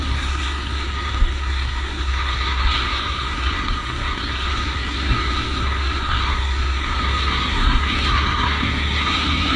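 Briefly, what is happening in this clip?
Motorcycle engine running steadily while riding at low speed, heard from a camera on the bike, with steady hiss of wind and road noise.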